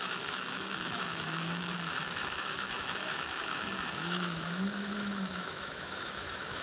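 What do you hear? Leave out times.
Electric tattoo machine buzzing steadily as it works ink into skin.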